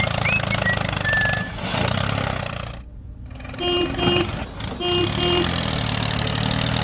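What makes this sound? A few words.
tractor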